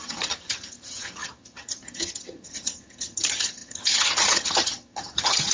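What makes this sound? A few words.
parchment paper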